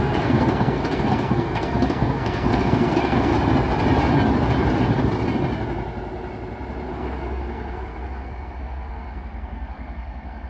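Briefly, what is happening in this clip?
Electric-hauled Indian Railways express passenger train passing at speed.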